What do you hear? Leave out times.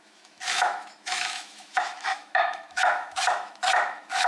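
A chef's knife slicing through a raw onion onto a wooden cutting board, a crisp crunch and knock with each stroke.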